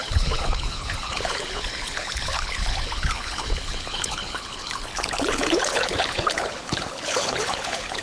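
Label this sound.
river water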